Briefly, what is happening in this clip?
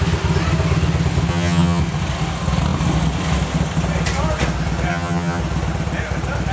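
Road traffic.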